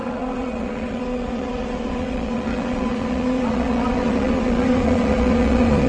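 Hydraulic pipe-crushing press running with a steady electric hum that grows gradually louder. A sharp crack of breaking ductile iron pipe fades just after the start, and a short whine and the start of another crack come right at the end.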